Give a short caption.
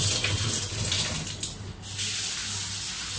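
Kitchen tap running into a steel bowl as black grapes are rinsed by hand.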